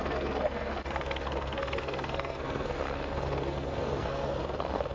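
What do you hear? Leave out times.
Helicopter in flight heard from inside the cabin: a loud, steady engine and rotor drone.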